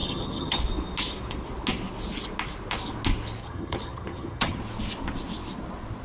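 Chalk writing on a chalkboard: faint scratchy strokes with light taps of the chalk, stopping near the end.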